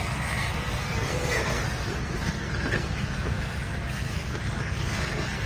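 Electric RC off-road buggies racing on a dirt track: faint motor whines rising and falling over a steady low rumble.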